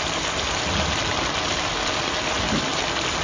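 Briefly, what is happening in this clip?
Chicken pieces sizzling steadily in a pot.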